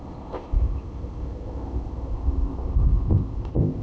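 Low rumble of wind on an outdoor microphone, with a few sharp knocks; the loudest knock comes near the end.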